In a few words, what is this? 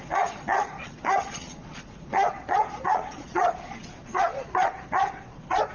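dog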